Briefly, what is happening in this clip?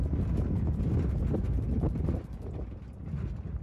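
Wind buffeting the microphone.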